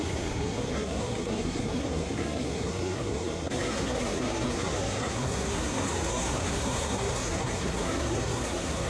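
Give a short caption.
Water pouring over a concrete spillway weir: a loud, steady, unbroken rush.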